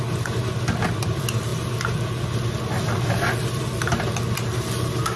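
Shrimp and basil stir-frying in a nonstick wok: a metal ladle scrapes and taps the pan in short, irregular clicks over steady sizzling and a low, even hum.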